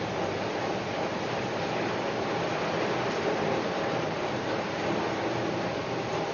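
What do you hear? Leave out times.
Heavy rain falling steadily on a window: a dense, even hiss with faint scattered drop ticks.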